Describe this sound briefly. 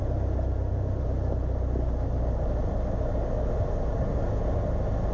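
Single-engine light aircraft's piston engine and propeller running steadily at low taxi power, heard from inside the cockpit as a constant low drone.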